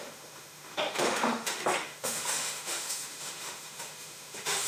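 Cardboard packaging being handled: squeaky scraping and rubbing of the carton, loudest about a second in, with a short rustle near the end.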